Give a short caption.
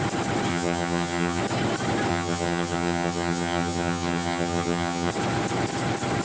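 Train of ballast hopper wagons rolling slowly along the track, dropping crushed-stone ballast from their bottom doors. The rumble of the wagons and the pouring gravel stays steady, with a constant hum running through it.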